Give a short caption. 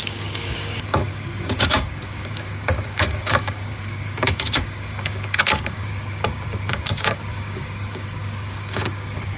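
Scattered clicks and knocks of small metal guitar hardware being handled on a wooden workbench.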